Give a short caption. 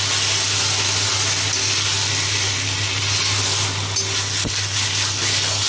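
Cooked greens sizzling in a hot metal kadai while a metal spatula stirs them, with scattered sharp clicks of the spatula striking the pan.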